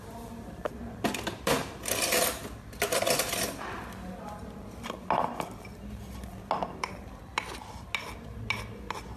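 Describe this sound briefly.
Wooden pestle and a metal spoon working a wooden mortar of pounded chili and garlic.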